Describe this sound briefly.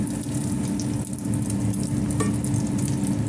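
Hot oil sizzling and crackling steadily around an egg-and-white-fish fritter frying in a stainless steel pan. A steady low hum runs underneath.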